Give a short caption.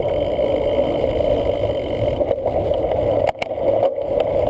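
Cyclocross bike ridden fast over rough dirt and grass, heard through a camera mounted on the bike: a steady rushing noise of wind and tyres broken by frequent sharp knocks and rattles as the bike jolts over bumps.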